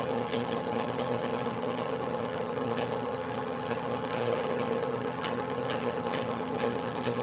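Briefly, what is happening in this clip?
Drill press motor running with a steady hum while it drills small holes with a 1/16-inch bit through a paper pattern into wood.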